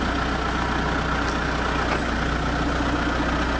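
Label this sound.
backhoe engine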